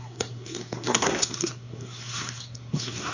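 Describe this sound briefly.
A blade slitting the packing tape on a cardboard shipping box, with irregular scrapes, taps and handling of the cardboard.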